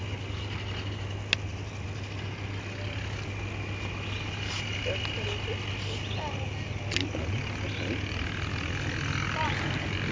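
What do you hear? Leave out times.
Knife carving a small painted wooden fridge magnet by hand, with occasional small clicks and scrapes, over faint distant voices and a steady low hum.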